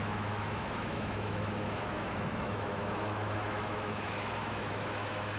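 HAL Light Combat Helicopter running on the ground, its rotors turning and its twin Shakti turboshaft engines running: a loud, steady low hum under a broad rushing noise as it taxis.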